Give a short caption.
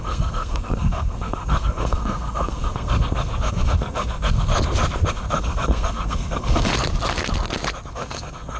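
A dog panting right at the microphone.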